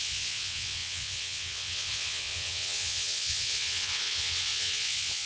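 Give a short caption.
Model Yokosuka-colour commuter train running laps of a KATO Unitrack N-scale oval.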